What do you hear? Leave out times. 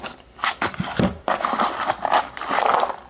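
Foam packing peanuts rustling and squeaking as a hand rummages through them in a small cardboard box: an uneven crackling rustle in bursts, with short pauses.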